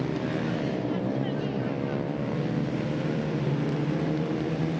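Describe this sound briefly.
Racing motorcycle engines revving hard, their pitch climbing and dropping again and again as the bikes accelerate, shift gear and pass along the circuit.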